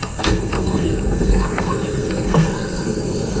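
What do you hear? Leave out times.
Crickets chirping steadily in the background.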